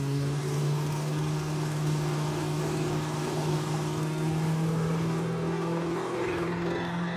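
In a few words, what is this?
car engine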